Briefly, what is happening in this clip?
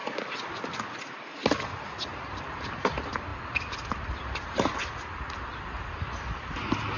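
Tennis baseline rally on a hard court: sharp pops of the racket striking the ball.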